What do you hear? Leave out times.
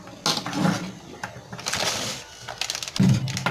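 Knocks and clicks of a Bosch angle grinder being handled while switched off and unplugged.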